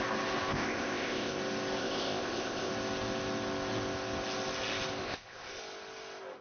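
Pressure washer blasting a high-pressure water jet against a stone column: a loud, steady hiss with a steady hum beneath it. It becomes much quieter near the end.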